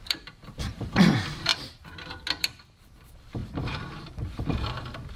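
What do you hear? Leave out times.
Wrench turning a steel nut off a carriage bolt with damaged threads in a chair's swivel tilt mechanism.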